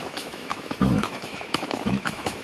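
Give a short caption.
Hooves of a ridden horse on a stony dirt trail: an irregular run of clicks and knocks as the hooves strike stones and ground.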